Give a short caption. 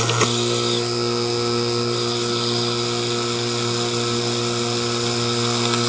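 Opened Whirlpool rotary vane refrigerator compressor running steadily with a strong electric motor hum and a rushing mechanical noise; its motor bearing is worn out.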